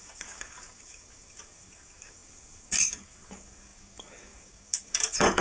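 Metal clacks of a homemade U-core electromagnet, energised at 30 volts, against a heavy steel block: one sharp click about two and a half seconds in and two loud clacks close together near the end.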